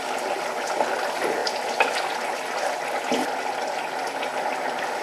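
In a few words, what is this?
simmering curry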